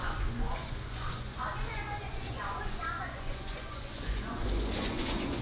Jinsha Township, Kinmen County - Walking in the alley
Walking in the alley, Traffic Sound, Small towns
福建省, Mainland - Taiwan Border, 3 November